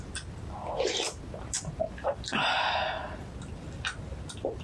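Close-miked eating sounds: slurping seaweed soup (miyeokguk) from a spoon and chewing, with small wet mouth clicks and a longer slurp about halfway through.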